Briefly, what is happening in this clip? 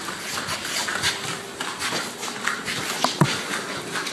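Footsteps of a dog wearing Pawz rubber booties: soft scattered taps on the floor.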